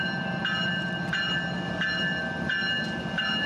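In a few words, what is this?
train horn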